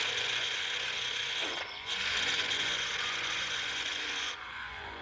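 Small motor-driven circular saw blade whirring at speed as it cuts through a plant stem, with a brief break about one and a half seconds in; the whirr stops suddenly near the end.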